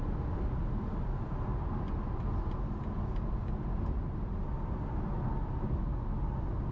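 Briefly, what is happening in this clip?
BMW X4 M40i's B58 turbocharged straight-six driving at a steady cruise: a continuous low road and tyre rumble with the engine's hum under it, holding even with no rise or fall in revs.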